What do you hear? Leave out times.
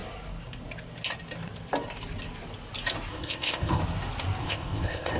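Irregular metallic clicks and taps from a ratchet wrench and spark-plug socket as a new spark plug is threaded in and tightened by feel.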